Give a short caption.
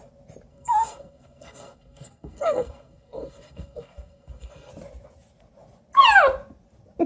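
Bluetick Coonhound puppies squabbling over a toy, giving a few short, falling whining squeals.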